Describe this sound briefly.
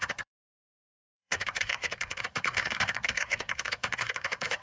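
Rapid typing on keys, a dense run of clicks in two stretches.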